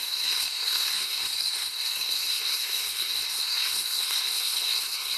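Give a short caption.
A 1 mm slitting saw on a milling machine cutting through a conrod's big end and its phosphor bronze bearing insert: a steady rasping cut made of rapid fine ticks, with a constant high tone running through it.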